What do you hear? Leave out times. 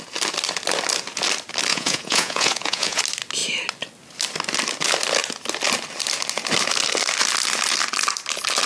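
A crinkly plastic snack bag of puffed veggie chips is torn open and crumpled in the hands.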